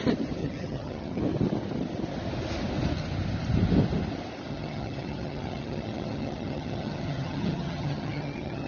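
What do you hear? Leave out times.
Wind rumbling on the microphone in uneven gusts, with ocean surf washing in the background.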